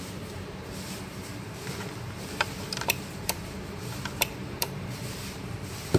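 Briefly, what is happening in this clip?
Scattered metal clicks and knocks as a portafilter is handled in an espresso grinder's fork and against its body.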